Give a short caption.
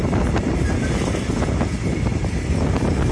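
Diesel freight train passing.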